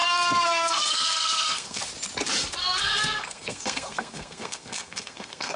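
Zwartbles lambs bleating: one long bleat of about two seconds, then a shorter bleat about two and a half seconds in.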